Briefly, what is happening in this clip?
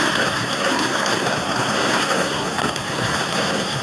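Wind rushing over the microphone and wheels rolling on gravelly pavement while riding, as a steady noisy rush with scattered small clicks.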